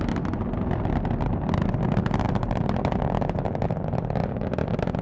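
Falcon 9 first stage's nine Merlin 1D engines firing in ascent: a steady deep rumble with a fast crackle.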